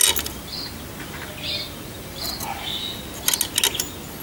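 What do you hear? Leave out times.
Small metal parts of a classic sewing machine's thread-tension assembly clicking and clinking as the tension discs and spring are fitted back onto the tension stud. Sharp clicks are scattered through it.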